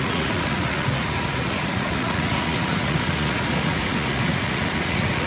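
Steady low rumble of the electric blower fans that keep inflatable bouncy castles inflated, with a faint constant whine.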